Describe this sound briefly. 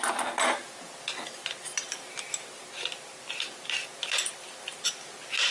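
Irregular clicks and clatters as small metal lens parts and jeweller's screwdrivers are handled and set down on a wooden bench.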